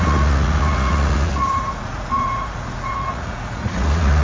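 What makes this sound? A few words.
wheel loader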